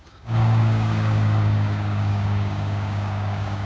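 A steady, low mechanical hum over a hiss, cutting in suddenly about half a second in and running on evenly.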